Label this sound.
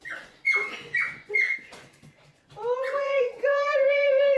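woman squealing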